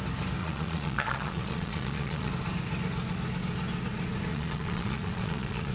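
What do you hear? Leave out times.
Cammed 6.0-litre V8 of a lowered GMC pickup running loud through open electric exhaust cutouts, a steady deep exhaust note with a rapid, uneven pulse as the truck creeps along at low speed.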